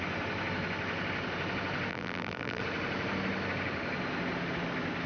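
Pickup truck driving slowly with its engine running, under a steady rush of road and wind noise through the open driver's window.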